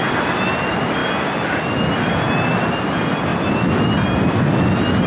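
Steady distant rumble of heavy traffic at a port. Above it a faint thin whistle rises slowly and repeats about once a second.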